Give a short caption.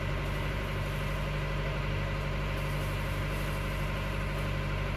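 Motor cruiser's inboard diesel engine running at a steady speed, an even hum that does not change.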